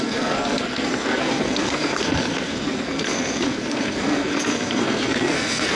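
Mountain bike rolling downhill over a rough, rocky trail: steady tyre and ride noise with frequent rattles, clicks and knocks from the bike.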